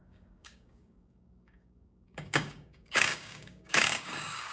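A wrench with a 22 mm socket rattling on the snowmobile clutch's center bolt to loosen it: a click about halfway in, then a short burst of rattling and a longer one of nearly a second near the end.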